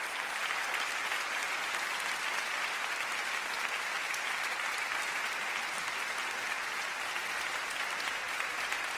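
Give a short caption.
Audience applauding steadily, a dense, even clapping that keeps up throughout.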